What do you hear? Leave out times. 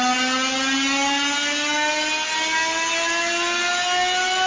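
Honda 1.6-litre V6 turbo Formula One engine accelerating.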